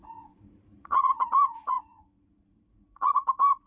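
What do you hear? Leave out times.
Zebra dove (perkutut) singing: four phrases of quick, staccato cooing notes, the first one softer and the later ones louder.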